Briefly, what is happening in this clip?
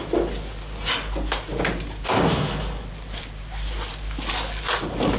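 Steel locker doors being handled: a run of metallic knocks and clicks.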